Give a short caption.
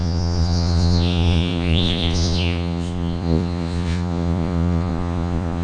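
Outdoor background ambience: a steady low rumble.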